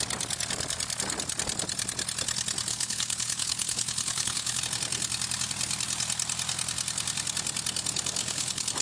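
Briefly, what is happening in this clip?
An engine running steadily, with an even low hum under a loud hiss.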